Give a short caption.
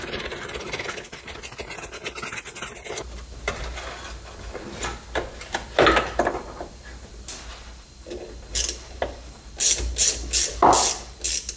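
Hand tools working the gear shifter's mounting bolts under a car.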